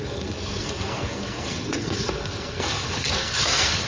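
Supermarket aisle background with faint voices, a single click about two seconds in, and a short rustle near the end as a plastic-coated pencil case is taken from the shelf.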